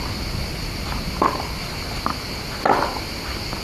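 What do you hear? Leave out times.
Tennis rally on a hard court.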